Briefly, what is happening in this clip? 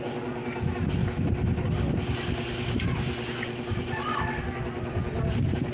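Close-up eating sounds: chewing and hand-to-mouth eating of rice and fried fish, with irregular soft thumps and clicks.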